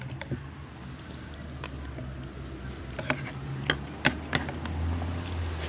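A spoon clinking against a small bowl during a meal: a handful of short, sharp clicks, closest together in the middle, over a low steady hum.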